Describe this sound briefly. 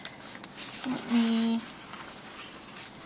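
Sticker sheets and paper being handled.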